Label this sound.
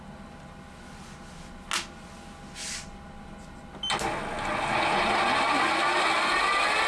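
lathe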